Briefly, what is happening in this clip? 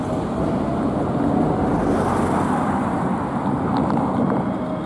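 Moha 5000-type low-floor tram wheels clacking over the rail joints of a level diamond crossing.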